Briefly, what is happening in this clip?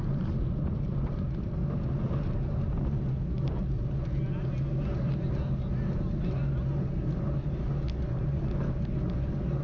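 Loud, steady wind rumble on a bicycle-mounted action camera's microphone while riding at race speed, mixed with tyre and road noise and occasional light clicks.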